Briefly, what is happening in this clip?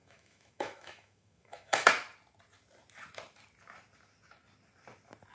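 A cardboard earphone box being opened by hand: scattered rustles and small clicks of the flap and the inner tray.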